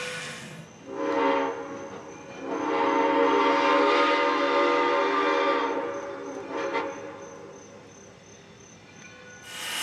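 Locomotive whistle sounding a chord of several tones: a short blast, then a long one of about three seconds. About nine and a half seconds in, a loud steady hiss of steam venting from the top of a steam locomotive's boiler takes over.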